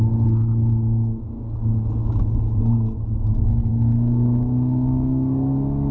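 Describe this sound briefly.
Mercedes C250 Coupé engine heard from inside the cabin under hard acceleration on track.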